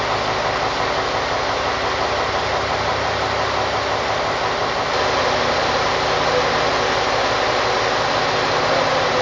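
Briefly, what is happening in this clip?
KiHa 101 diesel railcar idling, a steady engine drone that shifts abruptly in level a couple of times.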